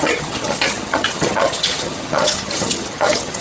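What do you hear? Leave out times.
Close-up eating sounds: wet chewing and lip smacks on fatty mutton curry and rice, with fingers squishing and mixing curry into the rice. The sounds come as irregular short clicks and smacks.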